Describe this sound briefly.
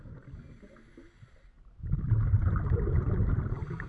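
Scuba diver breathing underwater through a regulator.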